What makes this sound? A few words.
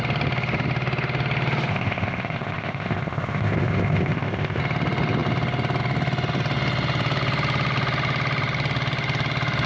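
boat engine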